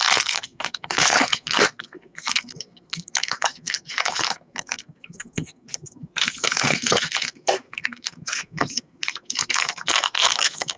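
Foil wrapper of a 2020 Topps Gypsy Queen baseball card pack crinkling and tearing as it is worked open by hand, in irregular bursts with short pauses between them.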